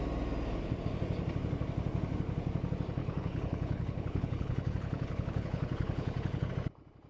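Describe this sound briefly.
Ducati Scrambler Sixty2's air-cooled 400 cc L-twin running under way, with a dense noisy haze over the engine.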